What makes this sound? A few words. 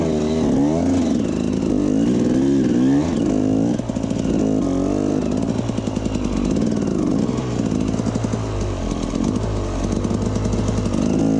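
motorcycle engine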